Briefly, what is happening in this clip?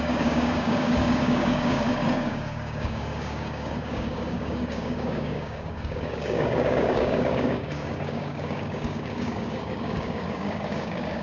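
Freshly rebuilt Mopar 408 stroker small-block V8 running at idle.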